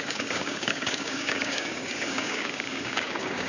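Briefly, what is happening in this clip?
Transition Spur short-travel 29er mountain bike rolling fast down dry dirt singletrack: steady tyre noise over the dirt with rattling and clicking from the bike over small bumps.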